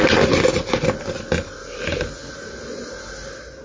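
Crinkling and rustling of card-game packaging and a folded game mat being handled: a flurry of sharp crackles in the first second and a half, a few more after, then dying away to near quiet.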